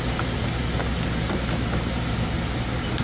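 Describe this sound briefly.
A steady low hum from a running motor or engine, with a few faint sharp clicks of metal on metal as a hand screwdriver works the bolts of a camper door latch.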